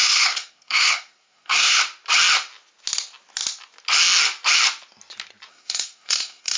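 DeWalt 18V XRP cordless hammer drill running on a homemade 18650 lithium-ion pack, its motor and gearbox whirring in about a dozen short trigger bursts that grow shorter toward the end. It runs in its fastest third speed with the chuck gripped by hand, and the hand cannot hold it back.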